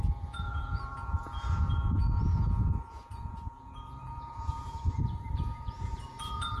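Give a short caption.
Wind chimes ringing, several notes struck again and again and left to ring on over one another.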